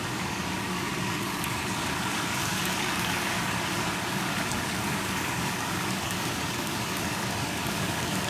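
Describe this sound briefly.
Hot oil sizzling in a small pot as battered banana pieces deep-fry, over a steady mechanical hum.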